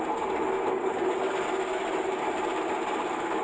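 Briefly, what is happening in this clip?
Electric vegetable slicing machine running steadily as onions are fed through its hopper and sliced: a dense, continuous clatter from the motor-driven cutter, with a thin steady high whine.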